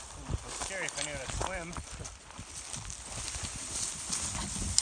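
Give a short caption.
Footsteps and rustling through dry grass: many irregular short crackles and brushes, with quiet, indistinct voices now and then.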